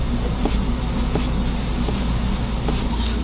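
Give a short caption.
Chef's knife chopping onion on a plastic cutting board: a run of sharp taps as the blade strikes the board, over a steady low hum.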